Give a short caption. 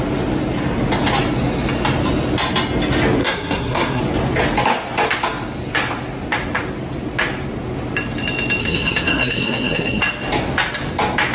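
A metal spatula and fork clinking, tapping and scraping on a flat steel teppanyaki griddle as fried rice is worked, with many quick sharp taps.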